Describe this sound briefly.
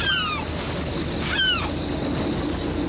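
A boat's engine runs steadily under wind and water noise, while a bird gives three short, falling calls.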